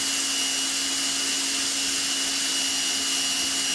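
Cordless drill running steadily under load, drilling a tap-drill hole deeper into the cast-iron table of a Bridgeport mill, with a constant motor whine.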